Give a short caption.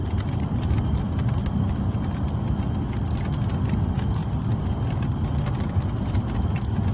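Light rain falling on a tarp shelter, a steady hiss with scattered small ticks, mixed with a small wood fire burning in an earthen fire pit.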